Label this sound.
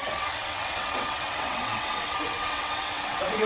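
hair dryer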